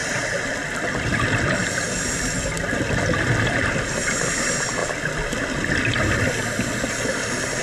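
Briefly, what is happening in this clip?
Scuba diver breathing through a regulator underwater.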